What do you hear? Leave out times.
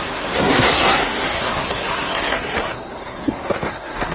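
Lake water lapping and splashing against shoreline rocks.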